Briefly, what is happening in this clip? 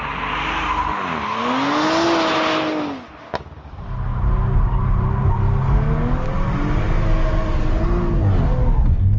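MTM-tuned Audi RS5-R's twin-turbo V6 revving hard again and again.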